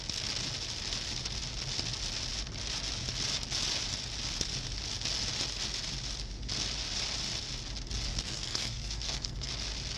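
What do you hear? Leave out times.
Storm rain hitting the windscreen and body of a moving car, heard from inside the cabin as a steady hiss of countless small drop impacts, over the low, even rumble of the car on the road.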